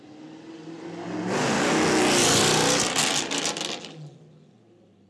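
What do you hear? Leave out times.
Jaguar F-Type's supercharged V8, fitted with a Capristo valve-controlled sport exhaust, driving past under throttle.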